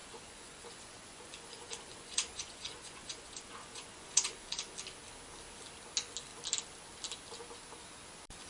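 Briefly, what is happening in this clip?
European hedgehog crunching dry kitten food from a bowl.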